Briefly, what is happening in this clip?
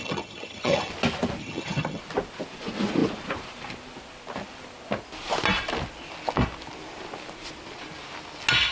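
Hand-tool work on stone and concrete.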